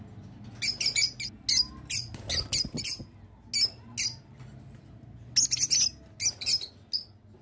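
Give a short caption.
Rosy-faced (peach-faced) lovebirds chirping: sharp, high-pitched chirps in quick irregular clusters.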